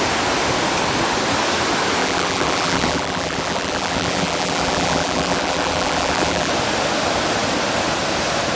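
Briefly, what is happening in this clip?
Steady rush of sea water and surf washing over a shallow rocky reef, with wind buffeting the microphone.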